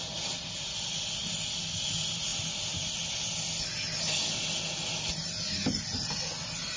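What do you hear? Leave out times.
Shop vac with a narrow detail nozzle running, switched on abruptly, sucking debris out of a rear sunroof drain tube. It makes a steady, loud hissing rush of air with a high squeal, and the sound changes a few times as the nozzle is shifted against the drain.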